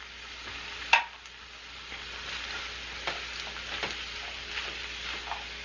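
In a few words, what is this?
frying pan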